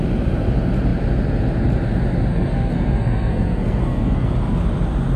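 Steady low rushing noise of a large car ferry under way, its engine rumble, rushing water and wind blended into one even sound.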